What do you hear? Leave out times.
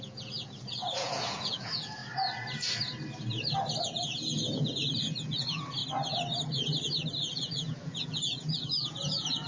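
A brood of Đông Tảo chicks peeping all together.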